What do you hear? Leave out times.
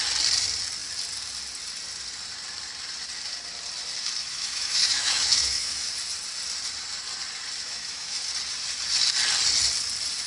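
Marx Commodore Vanderbilt tinplate toy train running laps of a small loop of tinplate track, its motor and wheels clattering steadily.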